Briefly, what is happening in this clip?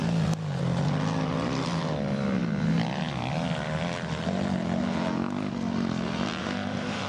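Dirt bike engines running and revving, their pitch rising and falling steadily throughout.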